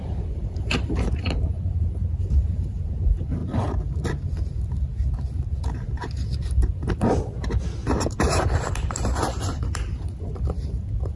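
An old paintbrush scrubbing paint-stripper gel over a small die-cast toy car body to lift its paint, in soft, irregular scratching strokes with a denser run about two-thirds of the way through. A low steady hum runs underneath.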